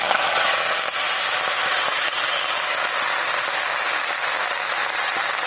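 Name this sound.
frying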